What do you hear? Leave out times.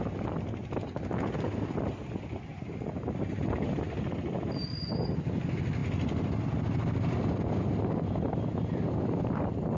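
Wind rushing over the microphone and engine and road noise from a moving two-wheeler in traffic.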